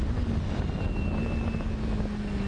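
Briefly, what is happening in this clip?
Motorcycle engine running at speed on a race track, under heavy wind rush on the microphone.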